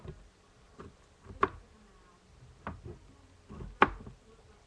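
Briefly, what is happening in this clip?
Irregular knocks and taps of kitchen work, spaced unevenly, with a few sharper clacks among them.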